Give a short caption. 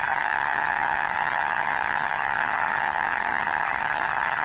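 A large flock of geese honking together in a dense, unbroken chorus.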